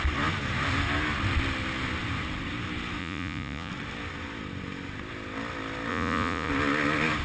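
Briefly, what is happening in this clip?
Motocross bike engine heard from an onboard camera, revving up and falling back again and again as the rider accelerates and shifts around the track, with wind rushing over the microphone.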